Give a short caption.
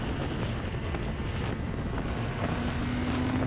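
A motorcycle engine running while riding. Its note climbs and falls a few times with the throttle, under heavy wind rushing over the microphone.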